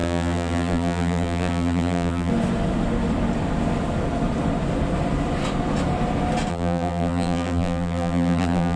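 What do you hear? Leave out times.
Hino RK bus engine running under way, heard from inside the cabin, with a whine rising slowly in pitch and scattered clicks and rattles over a steady road noise.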